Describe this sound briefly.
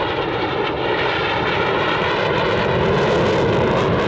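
RCAF CF-18 Hornet's twin General Electric F404 turbofan jet engines as the fighter flies past in a banking turn. The sound swells to its loudest.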